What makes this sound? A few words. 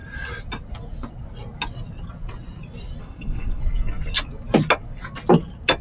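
chopsticks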